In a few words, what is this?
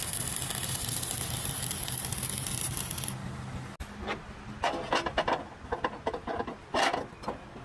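engine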